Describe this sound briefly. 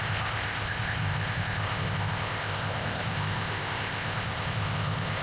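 Freight train led by a SOO Line GMD SD60 and two EMD SD40-2 diesel locomotives approaching under power.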